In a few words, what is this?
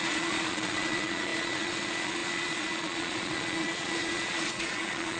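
vacuum cleaner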